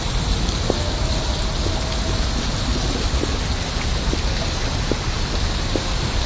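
Steady outdoor background noise picked up by a phone's microphone: an even hiss with a low rumble, and faint light ticks about once a second.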